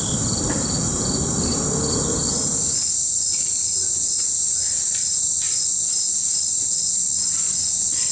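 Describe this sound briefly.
Summer insects chirring outdoors.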